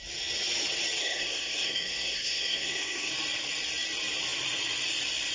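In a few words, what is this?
power saw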